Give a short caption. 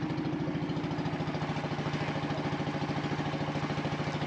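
Small motorboat's engine running steadily, with a fast, even throb.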